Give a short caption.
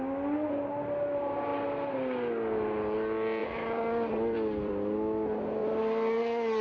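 Honda RC213V MotoGP bike's 1000cc V4 engine running at high revs, heard in three cut-together shots.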